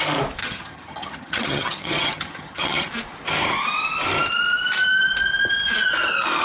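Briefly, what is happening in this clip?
Emergency vehicle siren wailing.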